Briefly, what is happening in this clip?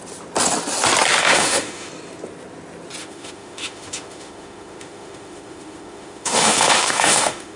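Hands rubbing and pinching floured dough on a wooden cutting board.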